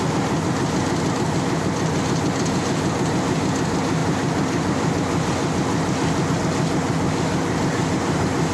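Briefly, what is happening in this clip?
Class M4 diesel-electric locomotive's engine running steadily while the locomotive stands coupled to a wagon, a loud, even hum that does not rise or fall.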